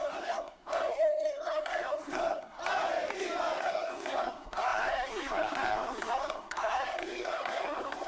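A large crowd of rally-goers shouting and chanting together in rhythmic bursts about every two seconds, with a short steady tone about half a second in.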